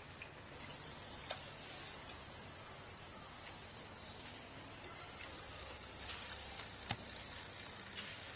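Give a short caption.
Steady, high-pitched insect chorus droning without a break, with a few faint clicks.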